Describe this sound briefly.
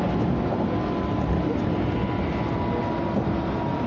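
JNR 185 series electric train running, heard from inside the car: rail and running noise with a steady whine that drifts slightly lower in pitch.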